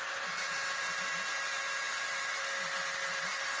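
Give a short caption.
Router spindle of a home-built CNC router running steadily as it mills foam, with the rush of a dust-collection vacuum drawing chips through a hose at the bit.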